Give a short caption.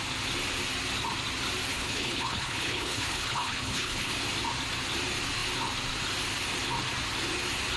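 TX2 direct-to-garment t-shirt printer running, its printhead carriage shuttling back and forth over the shirt on the platen.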